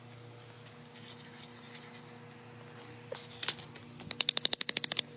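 A pig being scratched with a garden rake: fast scraping strokes, about eight a second, begin about halfway through, over a steady low hum.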